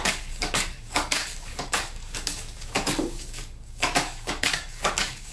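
A tarot deck being shuffled by hand: a run of irregular soft card slaps and flicks, several a second.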